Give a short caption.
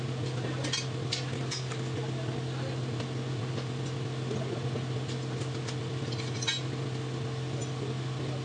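Light metallic clinks of hand tools and metal parts being handled, scattered through a steady low machine hum.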